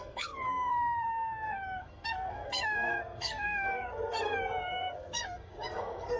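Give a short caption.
Miniature pinscher puppy crying and whining over and over, a puppy crying for its mother: high cries that slide down in pitch, one after another, mixed with short sharp yelps.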